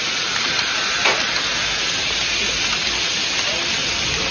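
TOMIX N gauge 117 series model train running on the layout track, its small wheels and motor giving a steady rolling rattle, with one faint click a little under one and a half seconds in.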